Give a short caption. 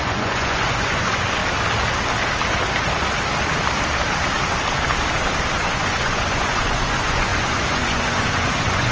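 Steady city traffic ambience: a low rumble of engines under an even hiss, with small swells now and then.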